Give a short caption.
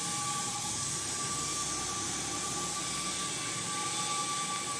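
CNC cutting torch burning through thick steel plate: a steady jet-like hiss with a steady high-pitched tone running through it.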